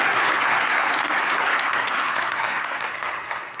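Large auditorium audience applauding, the clapping fading away steadily and dying out near the end.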